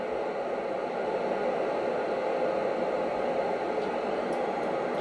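Steady static hiss from an FM amateur radio receiver tuned to the ISS's 145.800 MHz slow-scan TV downlink on a narrow-band setting. The signal is weak, so the SSTV tones are buried in noise.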